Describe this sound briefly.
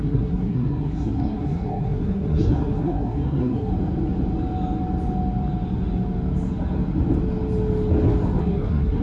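Steady running noise of a rail passenger car heard from inside as it travels along the track.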